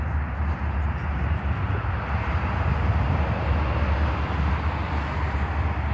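Freight train cars rolling past at speed: a steady low rumble with the clatter of steel wheels on the rails.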